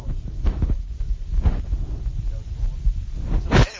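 Low, throbbing road rumble inside a moving Tesla's cabin, picked up by a handheld phone microphone, with irregular thumps and a louder burst near the end.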